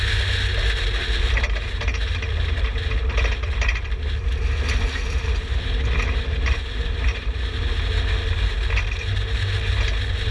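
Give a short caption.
Exocet's turbocharged Mazda MX-5 BP 1.8-litre four-cylinder engine running on the move at fairly even revs, with only small rises and falls in pitch. A heavy low rumble sits underneath it.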